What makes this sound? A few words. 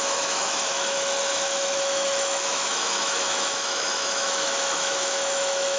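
vacuum cleaner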